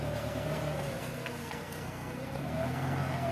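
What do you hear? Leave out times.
Linde diesel forklift engine revving up and down over and over as the truck drives and maneuvers, with a whine that rises and falls with the revs. A few brief knocks.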